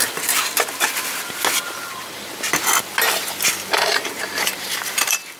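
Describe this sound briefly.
Irregular metal clinks and knocks as an old steel foot pump's cylinder, pivot pin and pedal frame are handled and taken apart by hand.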